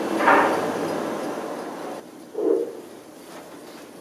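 A door closing: a sharp knock about half a second in that rings on for about a second, then one duller thump a couple of seconds later.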